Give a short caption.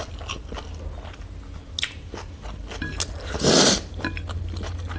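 A person chewing a mouthful of stir-fried chowmein noodles, with many short, wet mouth clicks and smacks.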